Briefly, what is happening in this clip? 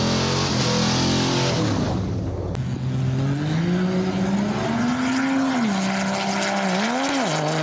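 Diesel pickup truck making a full-throttle drag-strip pass.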